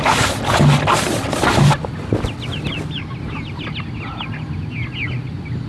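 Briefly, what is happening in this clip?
Rustling and a run of sharp scrapes and clatters as animal feed is scooped from a bin into a pan.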